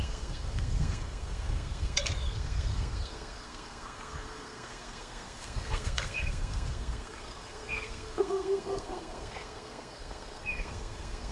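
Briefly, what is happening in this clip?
Outdoor ambience of a low, gusting rumble of wind on the microphone and insects buzzing. A few light clicks come from a metal skimmer against a cast iron Dutch oven.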